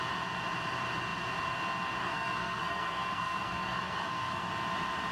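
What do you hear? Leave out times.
De Havilland Venom jet fighter's de Havilland Ghost turbojet running steadily on the ground: a constant rush with a high, steady whine over it.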